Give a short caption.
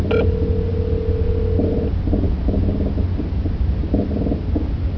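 A phone call ringing out.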